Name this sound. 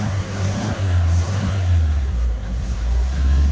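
truck engine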